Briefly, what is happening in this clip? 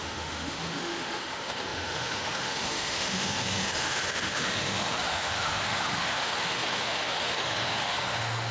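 Model train locomotive and passenger cars running on the track.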